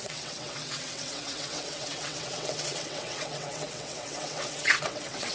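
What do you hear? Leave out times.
Sandpaper on a hand sanding block being rubbed over a wet, primed car body panel, a steady scratchy hiss of wet sanding strokes with irregular sharper clicks and knocks.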